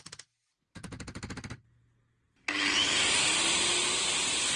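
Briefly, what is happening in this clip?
Angle grinder with a cutting disc running under load, cutting into a forged steel billet.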